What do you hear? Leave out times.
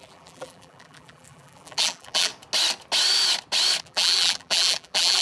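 Cordless 20 V drill driving self-tapping screws into the aluminium solar-panel frame.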